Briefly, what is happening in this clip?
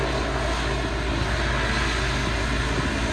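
Jet airliner engines running steadily with a whine of several held tones as a FedEx cargo jet moves past on the airfield.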